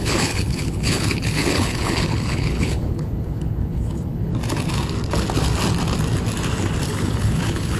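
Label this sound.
tissue paper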